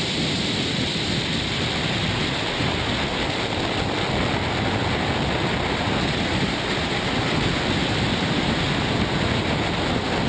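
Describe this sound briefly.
Race car at speed on a circuit: a loud, steady rush of wind over the outside-mounted camera's microphone, with the car's engine drone underneath.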